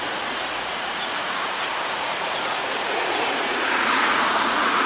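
Steady wash of wind and small waves that slowly grows louder, then a short, loud, harsh burst near the end.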